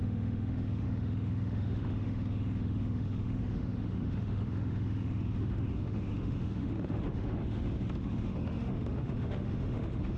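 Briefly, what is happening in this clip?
Kawasaki Ninja 400's parallel-twin engine running under way, loud and steady over a low rush.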